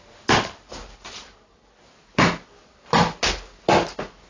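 Footbag kicked repeatedly with the top of the foot (toe kicks): a run of short, sharp thuds with a pause of about a second in the middle.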